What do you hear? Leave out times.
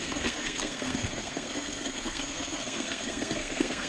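Rainwater runoff rushing steadily, swollen after a night of heavy rain.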